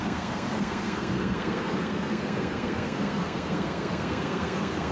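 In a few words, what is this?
waterfall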